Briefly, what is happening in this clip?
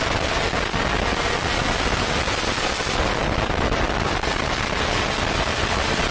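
Racing kart's two-stroke engine heard onboard at speed, its pitch gliding up as it accelerates and dropping as the driver backs off for corners, a few times over, with a dense rapid rattle of exhaust pulses and wind rush on the microphone.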